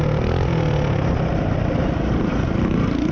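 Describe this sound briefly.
Mini bike engine running under throttle, heard from on the bike, its pitch rising and falling as the rider speeds up and eases off.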